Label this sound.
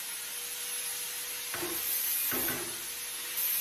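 dish scrubbing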